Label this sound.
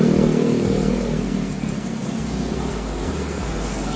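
motorcycle engine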